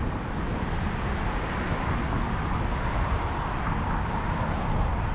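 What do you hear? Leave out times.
Road traffic heard from a moving bicycle: a steady low rumble of wind and road noise.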